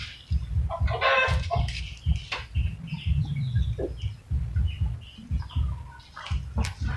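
Chickens clucking, with one louder call about a second in, over an irregular low rumbling and thumping.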